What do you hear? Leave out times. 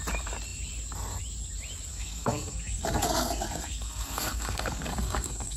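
Soft rustling and scraping of potting mix being scooped by hand from a large plastic bag, with chickens calling now and then in the background.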